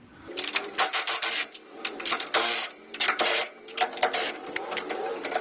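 Rusted U-bolt nuts on a Hilux's rear leaf-spring axle being worked loose with a wrench: a run of short rasping, squeaking strokes of metal on metal.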